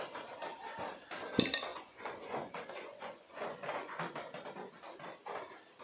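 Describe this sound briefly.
Kitchenware being handled: soft scrapes and taps as batter is scooped from a glass mixing bowl and the silicone mold is handled.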